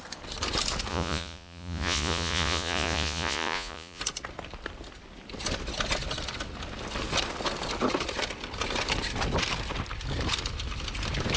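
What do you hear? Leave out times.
Downhill mountain bike riding a rough trail: wind rumbling on the action camera's microphone, with frequent knocks and rattles from the bike over uneven ground.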